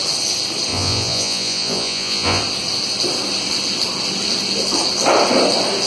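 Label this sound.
fidget spinner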